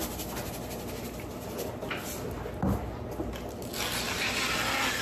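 One sharp knock about three seconds in, then from about four seconds a steady gritty grinding from a pepper mill being turned to season the dip.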